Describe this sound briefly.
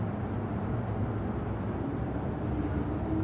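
MTR Island Line M-Train heard from inside the car.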